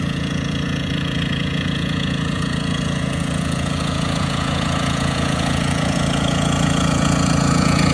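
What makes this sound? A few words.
lawn tractor engine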